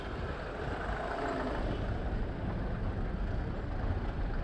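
Busy street traffic close by: car engines running and rumbling as vehicles crawl past.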